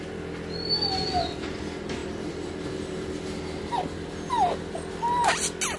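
Wet husky puppy whimpering: a few short, high, falling whines, mostly in the second half, with a couple of sharp clicks near the end.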